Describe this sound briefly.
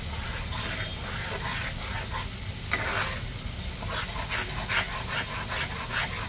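A spatula stirring and scraping semolina halwa in a nonstick pan.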